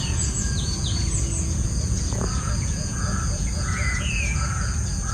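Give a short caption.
Birds calling at dawn: many short, scattered chirps, with one bird repeating short notes in runs of several at a time. A steady low rumble and steady high-pitched tones that sound like insects run underneath.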